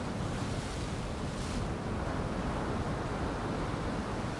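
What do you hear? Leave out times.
Strong wind roaring across the microphone over heavy Lake Michigan surf, a steady dense noise with a few brief louder surges.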